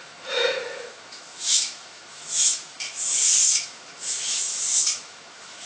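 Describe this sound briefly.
Leaf safety razor scraping across a lathered scalp in a run of short, faint strokes, about ten in all.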